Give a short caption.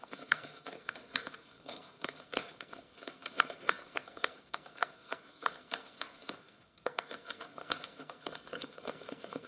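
Plastic Baby Alive toy spoon stirring a creamy mixture in a small plastic toy pot: a quick run of light clicks and scrapes against the pot's sides.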